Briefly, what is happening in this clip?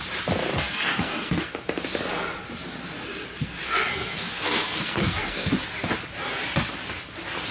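Two grapplers rolling on foam mats: irregular knocks and scuffs of bodies, hands and feet against the mat, with hard breathing.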